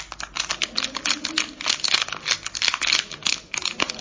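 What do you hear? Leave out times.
An instant-tea sachet crinkling as fingers squeeze and shake it to pour out the powder.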